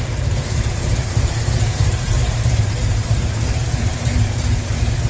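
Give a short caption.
Chevrolet 396 big-block V8 idling steadily, started up with fresh transmission fluid to check the reinstalled transmission.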